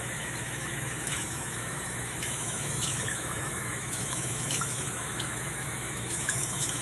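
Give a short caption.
Bathroom tap running steadily while hands splash water on the face to rinse off a sugar scrub.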